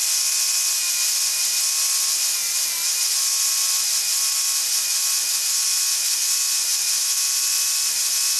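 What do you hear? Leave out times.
Handheld electric sanding power tool running steadily after spinning up, a motor whine over a hiss of abrasion.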